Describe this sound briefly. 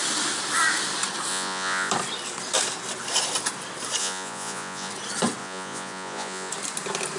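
A plastic watering can being handled, giving a few light sharp knocks.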